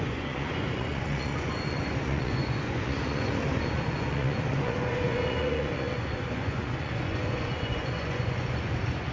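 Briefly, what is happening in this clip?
Steady drone of road traffic and city background noise, with a constant low rumble and no single event standing out.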